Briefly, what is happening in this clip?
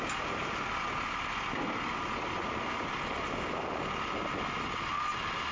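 Case 580L backhoe-loader's turbocharged four-cylinder diesel engine running steadily while the machine drives, turns and works its hydraulics to lower a rear stabilizer leg.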